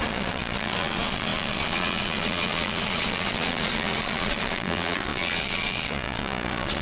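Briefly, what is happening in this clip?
Rear-loader refuse truck (Mercedes Econic with Dennis Eagle body) running with its hydraulics engaged while its Terberg bin lifter raises and tips a large four-wheeled bin into the hopper. A steady hum sits under the engine noise.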